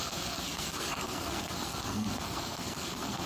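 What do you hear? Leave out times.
Chicken shabu-shabu broth boiling hard in a pot: a steady bubbling with many small pops.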